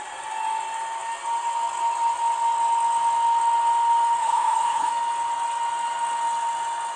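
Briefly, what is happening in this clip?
1:32 Gauge 1 model Köf II diesel shunting locomotive running fast along the track, its ESU LokSound 5L decoder playing the diesel engine sound through the onboard speaker.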